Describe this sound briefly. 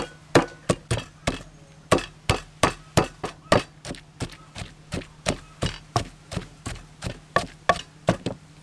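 Wooden pestle pounding garlic into a green young-tamarind paste in a clay mortar.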